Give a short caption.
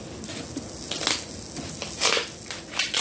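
Red king crab leg shell being cut with kitchen scissors and pulled apart by hand: scattered cracks and crunches of shell.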